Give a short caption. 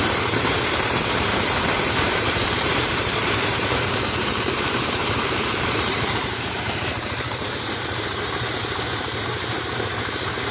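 Engine-driven corn sheller running steadily, its small stationary engine droning under the rattle of the threshing drum stripping cobs.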